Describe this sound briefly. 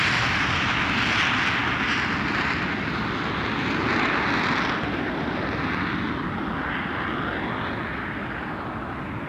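Jet aircraft engine noise.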